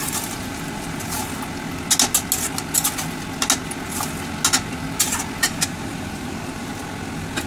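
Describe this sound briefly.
Spatula scraping and knocking against a metal kadai as thick chicken kosha is stirred: scattered sharp clicks over a steady low rumble.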